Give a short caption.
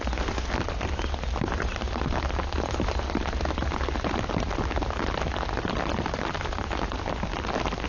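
Rain falling on an umbrella: a steady hiss of many drops with frequent sharper ticks of single drops striking the canopy.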